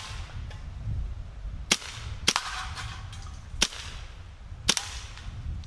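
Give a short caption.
Umarex Legends M712, a CO2 blowback BB pistol built as a Mauser C96 replica, fired seven single shots in semi-automatic.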